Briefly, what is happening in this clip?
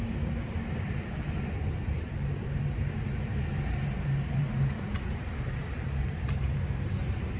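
An engine running steadily at idle, a low even hum.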